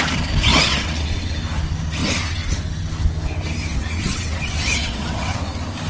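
Arrma Kraton EXB brushless electric RC truck driving over grass in short bursts of throttle. Its motor and tyres surge several times.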